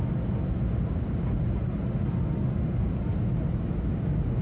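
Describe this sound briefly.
Cabin noise of an Airbus A319 taxiing, its CFM56 turbofan engines running at low taxi thrust with a steady low rumble.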